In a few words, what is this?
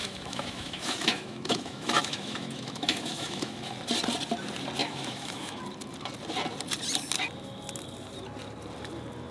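vegetable trimming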